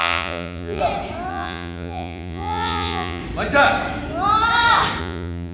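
High-pitched women's voices crying out in a string of short shouts, several of them rising in pitch.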